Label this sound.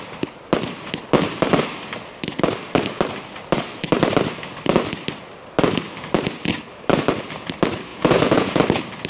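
firework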